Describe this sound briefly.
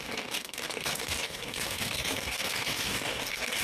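Clear plastic garment bag crinkling as hands handle it around a pair of checked trousers, a continuous run of quick crackles.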